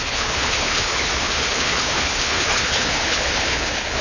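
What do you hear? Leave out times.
Heavy rain falling steadily onto flooded, puddled ground, an even, unbroken hiss of downpour.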